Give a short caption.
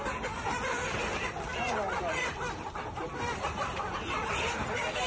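A flock of brown hens clucking all through.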